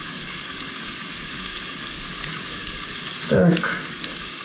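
Breaded mushroom caps sizzling quietly in hot oil, a steady faint hiss. About three and a half seconds in there is one short, louder sound.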